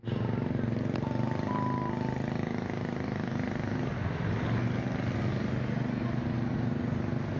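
A vehicle engine running steadily close by, with a short high tone about a second in.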